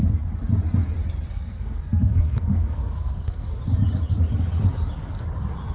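Outdoor ambience: small birds chirping faintly and intermittently over a low, uneven rumble on the microphone.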